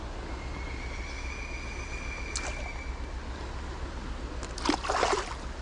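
Creek water running steadily, with a short splash of water about five seconds in.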